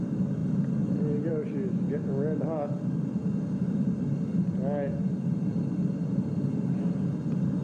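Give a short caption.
Propane foundry burner running with a steady, even roar, fed at about 20 PSI, its flame swirling around the crucible as the melt heats.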